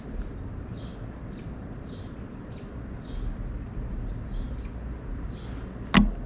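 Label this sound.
bicycle ride ambience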